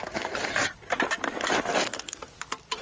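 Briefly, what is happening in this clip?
Handling noise from a handheld camera being fumbled and jostled: dense rustling against the microphone with many scattered knocks and clicks.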